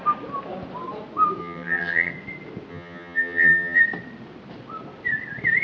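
A man whistling a tune through his lips, short notes at changing pitches, stepping up higher about one and a half seconds in and warbling into trills near the end.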